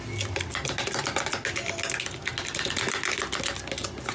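A spoon stirring a thick curd and aloe vera gel hair pack in a plastic bowl, clicking rapidly and scraping against the bowl's side.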